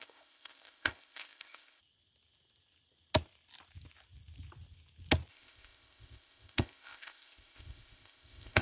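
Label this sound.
axe chopping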